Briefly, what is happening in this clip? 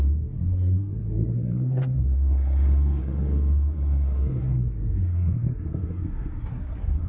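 Honda Accord 1.5-litre turbo four-cylinder engine heard from inside the cabin while driving.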